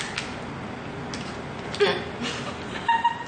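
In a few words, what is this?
snack bag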